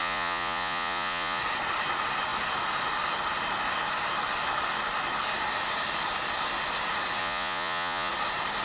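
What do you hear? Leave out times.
Wagner HT-1000 heat gun blowing hot air steadily with a motor whine, reflowing the solder under a laptop's nVidia GPU chip.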